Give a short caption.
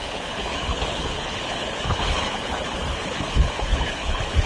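Aquarium filter running, a steady hiss and gurgle of moving water.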